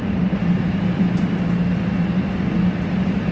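Steady low drone and even rushing noise of commercial kitchen equipment running, such as the range and its ventilation hood.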